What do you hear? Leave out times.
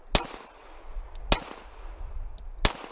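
Springfield XD(M) .45 ACP semi-automatic pistol fired in slow single shots.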